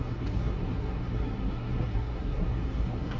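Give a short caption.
Aluminum sheet pan set down and slid across a wire oven rack: a few short metal knocks and scrapes.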